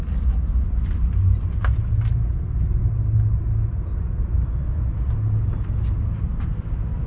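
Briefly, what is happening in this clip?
Outdoor background rumble, steady and low, with a few sharp clicks.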